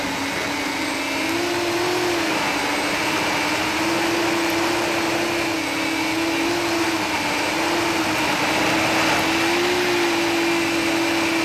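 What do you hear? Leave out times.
Hubsan H501SS quadcopter's brushless motors and propellers running on a 3S 11.1 V battery, recorded from on board. The whine wavers up and down in pitch with the throttle, over a rush of air noise on the microphone.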